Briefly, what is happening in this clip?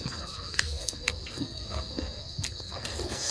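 Close-up eating sounds from roast chicken eaten by hand: chewing, lip smacks and scattered sharp clicks as meat is bitten and pulled. Behind them is a steady, high-pitched insect chorus.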